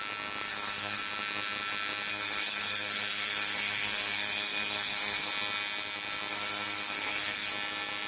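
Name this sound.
TIG welder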